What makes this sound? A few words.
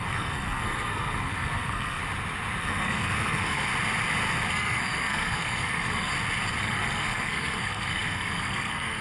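wind noise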